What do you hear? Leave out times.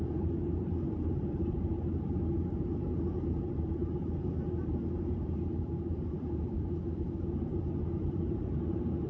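Steady drone of a passenger airliner's cabin in flight.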